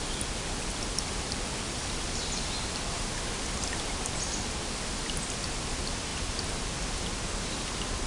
Lithuania, Azuolpamuse, mound
on the Azuolpamuse mound
12 September 2010